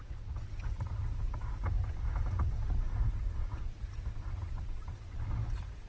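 River water lapping and splashing against a small boat's hull, in scattered light splashes over a steady low rumble.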